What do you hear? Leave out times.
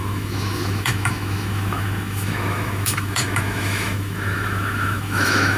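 Sharp little plastic clicks from a component tester's ZIF test socket and push-button as a toroid inductor is clamped in and the test is started.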